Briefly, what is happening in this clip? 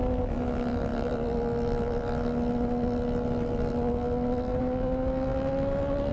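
2019 Yamaha R6 inline-four through an Austin Racing exhaust, running steadily at cruising speed, its pitch rising and dipping slightly with small throttle changes.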